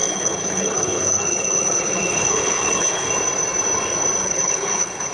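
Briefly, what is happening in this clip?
Formation of military helicopters flying overhead: a steady whir of engines and rotors with a high, steady turbine whine.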